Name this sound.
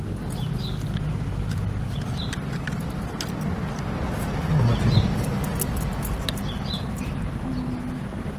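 bird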